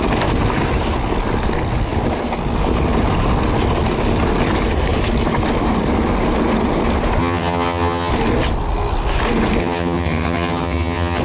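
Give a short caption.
Mountain bike running fast down a dry dirt trail: steady rush of wind on the camera microphone over the rumble of tyres on the packed dirt and gravel, with scattered knocks and rattles from the bike over bumps.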